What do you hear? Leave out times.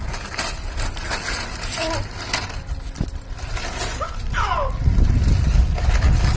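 Baby walker's small plastic wheels rolling and rattling over a concrete floor, with scattered clicks and knocks.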